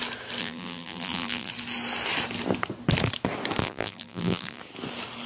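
Packaging being crumpled and rustled by hand, with a few sharper crinkles and knocks about three seconds in.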